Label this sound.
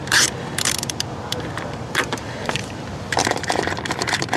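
nut driver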